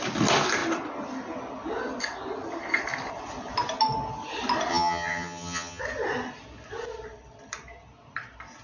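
Kitchen knife slicing a green bell pepper into rings on a plastic cutting board: irregular light clicks and taps as the blade cuts through and meets the board, with one louder knock about half a second in.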